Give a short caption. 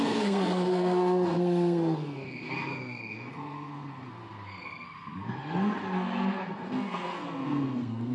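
Rally cars at full speed on a tarmac stage, engines revving hard and rising and falling in pitch through gear changes as they pass.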